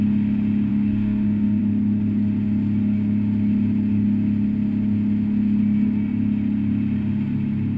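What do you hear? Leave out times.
Aluminum jet boat's engine running at a steady cruise, a constant drone over the rushing hiss of the hull moving through water.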